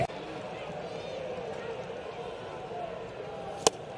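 Steady ballpark crowd background. Near the end comes a single sharp pop: a splitter smacking into the catcher's mitt as the batter swings through it for strike three.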